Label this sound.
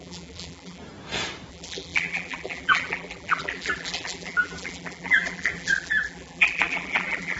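puppy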